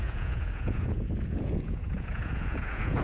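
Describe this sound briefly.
Wind buffeting an action camera's microphone during a fast mountain-bike descent, over the steady crunch of knobby tyres rolling on a gravel trail and the rattle of the bike over bumps.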